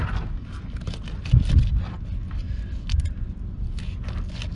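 Fillet knife cutting along a red drum's rib cage and through its scales on a plastic cutting board, in short irregular scratches and scrapes, with a dull bump about one and a half seconds in.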